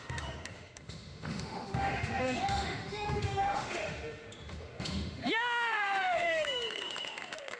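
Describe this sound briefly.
Basketball game sounds in a sports hall: a ball bouncing on the wooden court, players' feet on the floor and voices calling.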